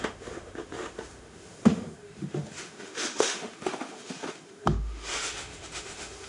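Kitchen handling noises: scattered clicks and knocks of plastic spice containers being handled and set down at the stove, with brief patches of light rattling and rustle.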